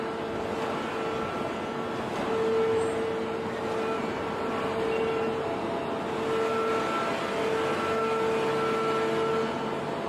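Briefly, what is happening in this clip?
Steady industrial drone of a large hydraulic forging press and its pump units, a constant hum over machine noise with no hammer blows.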